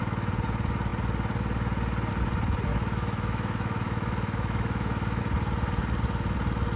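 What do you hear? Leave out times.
Small engine-driven water pump running steadily at an even speed, pumping a pond dry.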